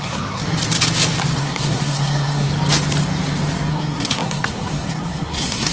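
Hands crushing and crumbling dry sand-cement chunks: gritty crunches and crackles at irregular moments as the pieces break apart and rub together. A steady low hum runs underneath.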